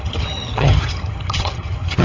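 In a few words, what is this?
car engine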